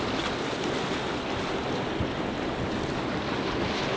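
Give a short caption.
Steady rush of surf and choppy water with boats running through it, and wind on the microphone.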